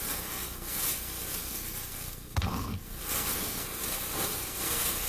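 Rustling and crinkling of a shopping bag being rummaged through, with one sharp knock a little over two seconds in.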